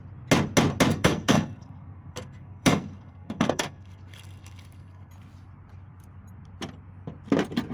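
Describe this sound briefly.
Steel hammer rapping on a socket set over a new U-joint bearing cap, driving the cap into the driveshaft yoke, metal ringing on metal.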